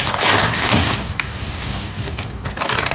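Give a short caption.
Crinkling and rustling of plastic wrapping as thin pastry dough sheets are unwrapped and handled, in irregular crackly bursts.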